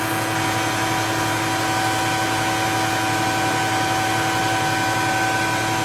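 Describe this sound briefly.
Steady machine hum with a hiss under it and several steady tones, unchanging throughout.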